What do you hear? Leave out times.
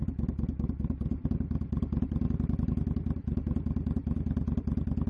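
The V-twin engine of a 2018 Indian Scout Bobber idles steadily through a Freedom Performance Combat 2-into-1 exhaust.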